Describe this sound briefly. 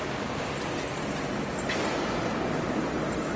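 Steady industrial machinery noise.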